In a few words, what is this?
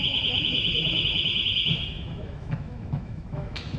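scoreboard buzzer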